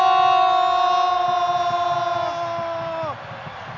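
A football commentator's long drawn-out goal shout, one held note that sags slightly in pitch and breaks off with a falling tail a little over three seconds in, over crowd noise.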